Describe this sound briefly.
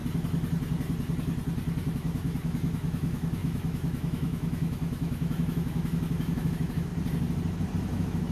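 2002 Honda Recon ES ATV's single-cylinder four-stroke engine being cold-started on full choke with its electric starter after sitting unused for several months.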